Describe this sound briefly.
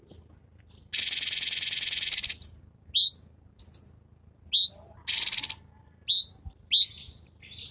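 Recorded songs of cucak cungkok, cililin and kapas tembak songbirds mixed as a masteran (tutor track).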